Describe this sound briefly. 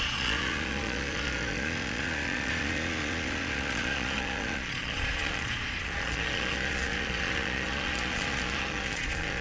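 ATV (quad bike) engine running under way, its note rising and falling as the throttle is opened and eased off, with several brief lifts off the throttle.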